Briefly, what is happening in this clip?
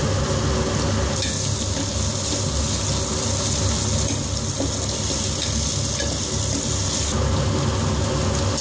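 Sliced onions sizzling in hot oil.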